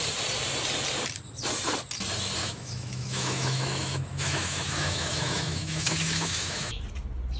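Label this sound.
spray can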